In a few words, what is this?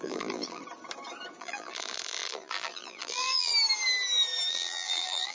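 trim router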